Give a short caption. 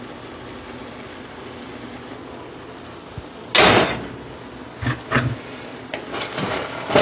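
Ground beef and asparagus simmering in a cast-iron skillet with a faint steady sizzle.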